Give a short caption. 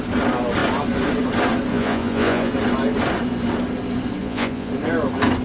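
Cab of K-28 class 2-8-2 narrow gauge steam locomotive 473 under way.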